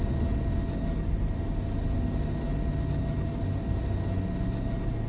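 Helicopter engine and rotor noise heard inside the cabin: a steady low rumble with a faint constant whine above it.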